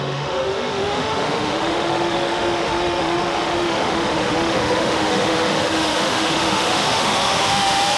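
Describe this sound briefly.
A pulling pickup truck's engine runs at full throttle as it hauls a weight-transfer sled down a dirt pulling track.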